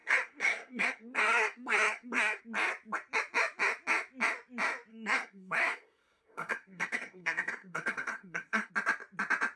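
Wooden RNT Daisy Cutter mallard duck call blown by mouth: a long string of loud quacks at about three a second, then after a short pause a quicker run of shorter quacks. A single click near the end.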